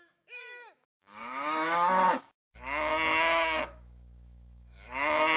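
A cow mooing three times, each moo a long, loud call of about a second.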